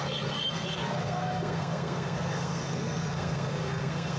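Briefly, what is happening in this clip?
Road traffic with people's voices and shouting: a vehicle engine running close by.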